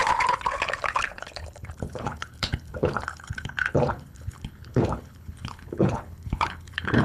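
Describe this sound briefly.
Coolpis drink poured into a glass mug of ice.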